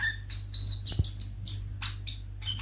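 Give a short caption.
A young Pacific parrotlet chirping in quick runs of short, high calls.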